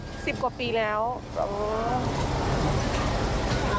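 A voice speaks briefly, then about halfway in a steady low rumble of motor traffic sets in and holds.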